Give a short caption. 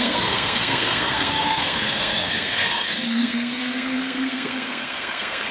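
Wood lathe running while a turning tool cuts the spinning wood.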